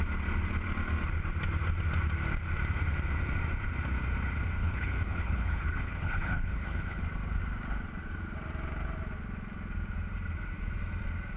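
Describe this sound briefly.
Go-kart engine running close up under the driver, with wind and track noise, over a stretch of driving.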